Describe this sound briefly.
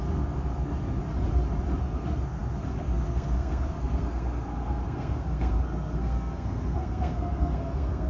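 Hakone Tozan Railway train running, heard from inside the carriage: a steady low rumble of the wheels on the rails.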